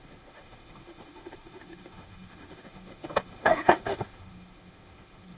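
A quick cluster of short knocks and clatters about three to four seconds in, as a quarter-inch steel plate is lifted and shifted on a wooden workbench. A faint steady hum runs underneath.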